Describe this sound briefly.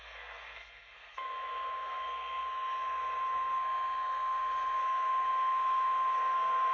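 A Midland GXT two-way radio's speaker receiving a NOAA Weather Radio Required Weekly Test.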